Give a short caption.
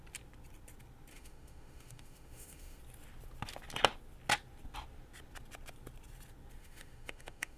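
Paper crafting at a desk.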